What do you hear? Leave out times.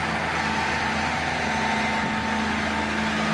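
Diesel engines of a KiHa 48 railcar running steadily under power as the train pulls away, with the engine note rising and falling slightly.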